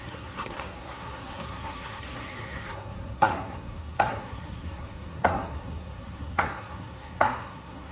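A dog making short, sharp sounds about once a second, six in all, starting about three seconds in.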